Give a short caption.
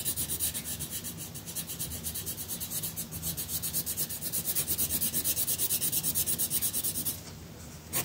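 Wooden coloured pencil shading on paper.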